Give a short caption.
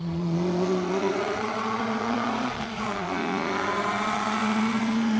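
Rally car engines at full throttle, revving up through the gears, the pitch dropping at each gear change as the cars come down the stage.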